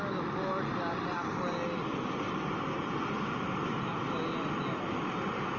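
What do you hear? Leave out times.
The gas burner of a small firebrick forge running steadily at 10 psi gas pressure, a loud, even noise of gas and flame that does not change, within minutes of being lit.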